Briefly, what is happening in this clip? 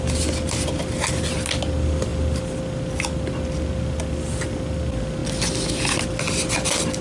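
Light paper handling: small cardstock pennant pieces being slid and pressed onto cardstock on a cutting mat, giving scattered soft clicks and rustles.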